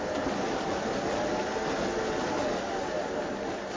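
City bus engine and drivetrain running while the bus drives, heard from inside the passenger cabin: a steady hum of several even tones that drifts gently up and down in pitch over road noise.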